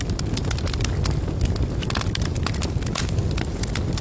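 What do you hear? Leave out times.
Wood fire in a fire pit burning and crackling: frequent sharp pops and snaps over a steady low rumble of flames.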